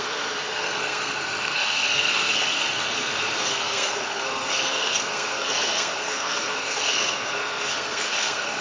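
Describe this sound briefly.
Hydraulic pump of a 1:12 scale RC hydraulic excavator running with a steady high whine, surging and shifting in short bursts many times as the valves switch and the arm and bucket work through the soil.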